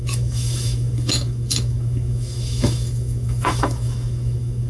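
A handful of sharp clicks and knocks from a plastic paint jar and its stirring stick being handled and set down on a countertop: a loud tap a little over a second in, then a few more, two of them close together later on. A low steady hum runs underneath.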